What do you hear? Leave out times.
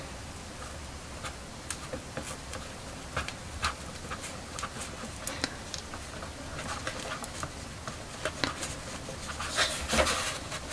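Scratchy rustling and small clicks of a small screwdriver tip pushing a doll's rooted hair into a space bun.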